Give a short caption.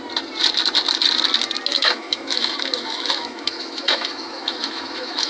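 Wrapped candies dropped one at a time into a plastic tray.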